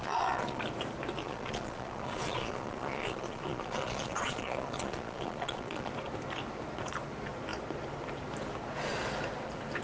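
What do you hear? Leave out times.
Close-miked chewing and slurping of chicken kalguksu noodles.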